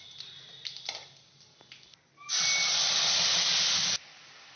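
Tomato-onion paste poured into hot tempering oil in a steel kadai, setting off a loud burst of sizzling hiss about two and a half seconds in that lasts about a second and a half and cuts off suddenly, dropping to a quieter steady sizzle. Before it, a few light clinks of utensils.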